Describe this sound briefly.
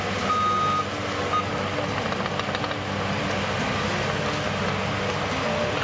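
Diesel engine of a CAT compact track loader with a disc mulcher running under load.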